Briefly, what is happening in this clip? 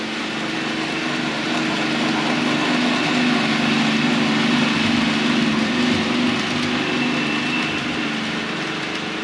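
DCC sound-fitted model locomotives running, their onboard speakers giving a steady engine sound with a regular pulse.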